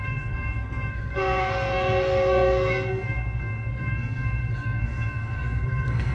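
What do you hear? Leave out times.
Metrolink commuter train approaching.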